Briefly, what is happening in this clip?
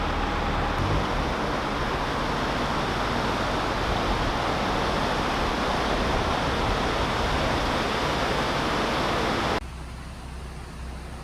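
A steady, loud rushing noise over the low, even rumble of a narrowboat's diesel engine running.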